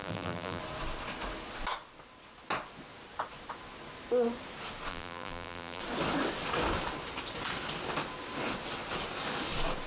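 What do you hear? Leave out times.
Small plastic Cuponk ball bouncing.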